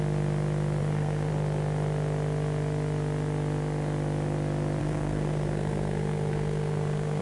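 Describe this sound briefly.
Steady electrical mains hum with a stack of overtones, unchanging throughout, from the soundtrack of an old transfer.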